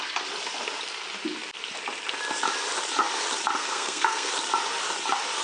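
Raw country-chicken pieces dropped into hot oil and frying onions in an aluminium pressure cooker, sizzling steadily. Short metallic scrapes of the pot and bowl repeat from about two seconds in.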